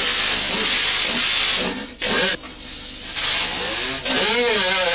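Compressed-air rocker shovel loader working, its air exhaust hissing loudly in two long stretches with a short break about two seconds in; a wavering pitched whine rides on the second stretch.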